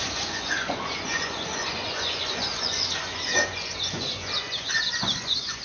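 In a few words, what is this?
bird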